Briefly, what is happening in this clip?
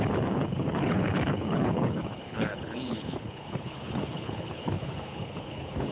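Wind buffeting a microphone on a moving motorcycle, loud and unsteady, over the running of a Honda Supra X 125's single-cylinder engine on a wet road.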